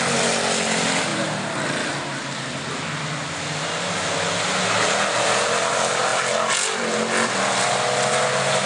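Several dirt-track stock car engines running hard together, their notes rising and falling as the cars lap the track.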